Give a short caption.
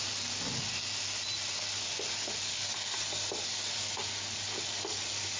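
Eggs and mustard greens frying in oil in a wok, a steady sizzle with scattered taps and scrapes of a wooden spatula against the pan.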